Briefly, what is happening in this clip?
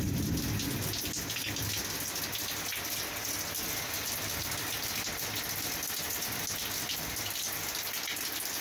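Rain falling steadily and pattering on surfaces during a thunderstorm.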